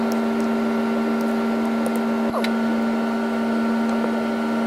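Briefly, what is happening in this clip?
Steady electric motor hum from a machine running in the background, with a few faint ticks.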